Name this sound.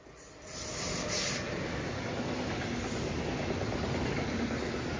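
freight train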